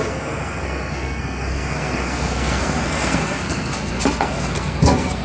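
A cardboard box being handled and shifted in a packing crate, with a few sharp knocks near the start and two more in the second half, over a steady low rumble.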